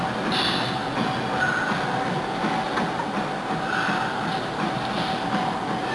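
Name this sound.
background noise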